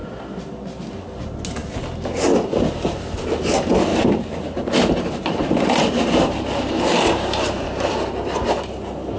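A long cardboard shipping box being opened by hand: the lid scrapes and rubs against the base as it is worked loose and lifted off, with a few sharp knocks, the loudest about four seconds in.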